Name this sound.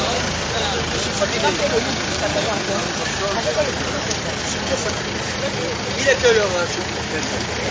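car engine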